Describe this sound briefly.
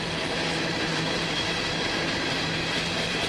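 Freight train cars rolling steadily past on the rails, a continuous sound that holds even throughout.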